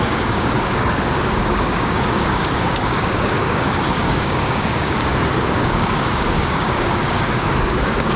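Steady rush of shallow river water flowing over a concrete ledge. It cuts off suddenly near the end.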